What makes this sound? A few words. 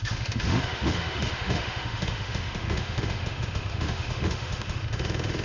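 dirt bike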